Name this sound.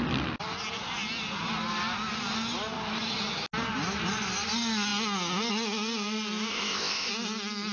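dirt bike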